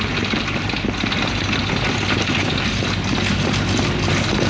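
A pair of carriage horses going past pulling a marathon carriage: irregular hoofbeats on grass with the rattle of the carriage and harness, over a steady low engine hum.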